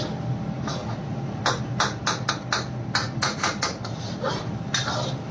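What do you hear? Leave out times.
A steel spoon clinks and scrapes against a metal karahi as chicken, tomatoes and spices are stirred and mashed in ghee.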